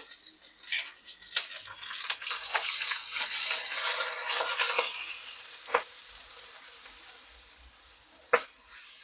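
Sliced shallots, garlic, red chillies and lime leaves sizzling in hot oil in a wok, stirred with a silicone spatula that clicks against the pan. The sizzle swells to its loudest about three and a half to four and a half seconds in, then dies down, with two sharp taps of the spatula on the wok near the end.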